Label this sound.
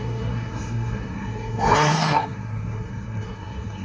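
goose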